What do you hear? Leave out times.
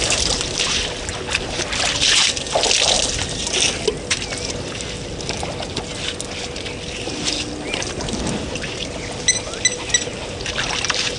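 Water trickling, pouring and sloshing in irregular bursts as African elephants drink and move at the edge of a waterhole, over a faint steady hum.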